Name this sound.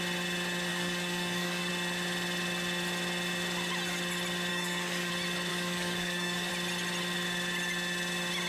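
winch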